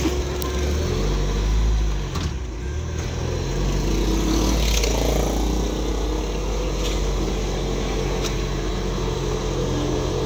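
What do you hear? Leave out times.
Engine and road noise of a car heard from inside its cabin while driving slowly through town, a steady low hum.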